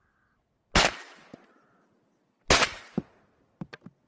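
Two shotgun shots from an MP-155 semi-automatic shotgun, about a second and three quarters apart, each ringing out across the open lake, followed by a few light knocks.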